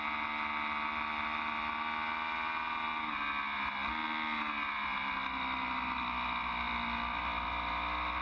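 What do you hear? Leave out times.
Ducati Panigale V4's V4 engine running hard on track.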